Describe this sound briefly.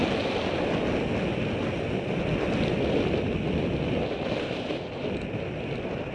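Wind rushing over a helmet camera's microphone on a bicycle moving at speed, mixed with road noise.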